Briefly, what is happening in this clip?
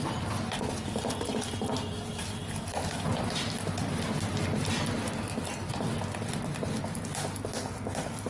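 A spoon beating thick cake batter in a plastic bowl: a quick, irregular run of clicks and taps against the bowl's side.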